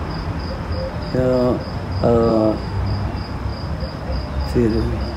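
An insect chirping steadily at a high pitch, about three chirps a second, with three short vocal sounds from a man's voice, the loudest about two seconds in.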